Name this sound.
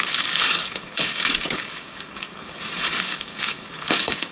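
clicks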